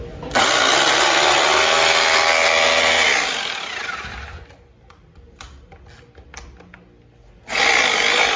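Corded SEG rotary hammer drill switched on and run for about three seconds, then released so its motor winds down with falling pitch. It is triggered again near the end and starts winding down once more.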